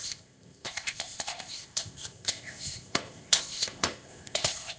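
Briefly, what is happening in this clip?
A metal spoon scraping and knocking against the inside of a mixer-grinder jar, scooping out thick blended mango ice cream mix: irregular clinks and scrapes, often in quick runs.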